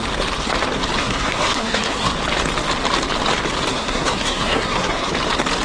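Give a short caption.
Bicycle rolling along a path: steady crackly noise of the tyres on the ground.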